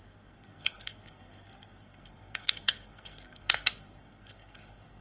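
Small sharp plastic clicks from a remote control being fitted with batteries: the battery cover handled and two AA cells pressed into the compartment. A few isolated clicks, a pair about a second in, several around the middle, and the loudest pair just before four seconds.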